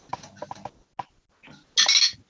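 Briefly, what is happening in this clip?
Irregular small clicks and clinks of hard objects being handled, picked up by an open microphone.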